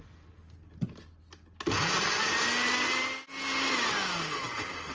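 Jug blender pureeing mango on its own: a few light knocks, then the motor starts loud about two seconds in, briefly cuts out midway and restarts, then winds down with its pitch falling.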